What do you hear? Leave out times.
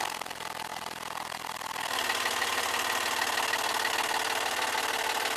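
Cold start of a Kubota-based Nanni marine diesel.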